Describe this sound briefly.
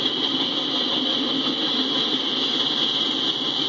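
Norfolk Southern freight train cars rolling past on the rails: a steady rumble and hiss with no distinct clickety-clack, heard through a live camera's microphone.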